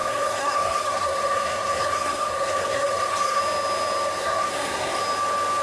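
Vacuum cleaner motor running steadily with its hose blocked off at the end: a constant rush of air with a steady whine over it.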